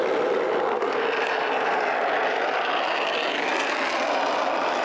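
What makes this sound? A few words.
rolimã cart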